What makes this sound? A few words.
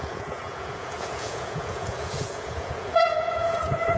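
train horn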